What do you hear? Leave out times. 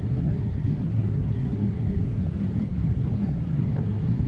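Jet airliner cabin noise in flight: a steady low rumble of the engines and rushing air, heard through the cabin.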